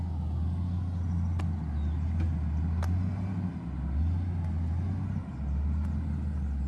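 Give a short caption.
Diesel engine of an earthmoving machine digging the pond, running steadily as a low, wavering hum.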